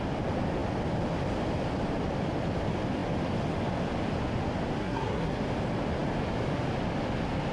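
Urriðafoss waterfall on the Þjórsá river: a broad cascade of white water rushing steadily over rocks and through rapids, a dense, even, low-pitched rush.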